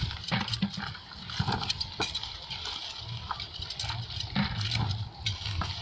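Onions being topped by hand and their bulbs dropped into a plastic bucket: about half a dozen sharp snips and knocks at irregular intervals, with the rustle of the onion tops, over a low rumble.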